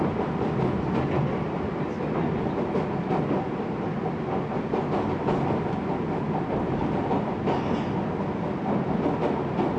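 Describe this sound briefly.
Running noise inside an Oigawa Railway 16000 series electric train (ex-Kintetsu): a steady rumble with wheels clicking over rail joints.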